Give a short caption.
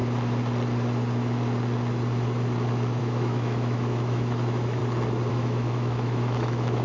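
ATR72-500's Pratt & Whitney PW127 turboprop engines and propellers droning, heard from inside the cabin.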